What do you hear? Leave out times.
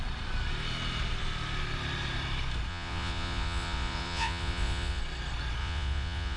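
Motorcycle engine running while riding in traffic, with steady wind and road noise.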